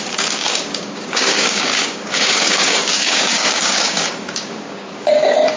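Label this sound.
plastic pouch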